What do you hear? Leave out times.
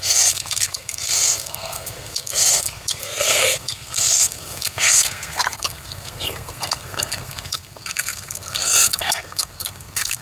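Irregular eating sounds: cooked duck eggs being cracked, peeled and chewed, with a spoon scraping in a coconut-shell bowl of chili dip.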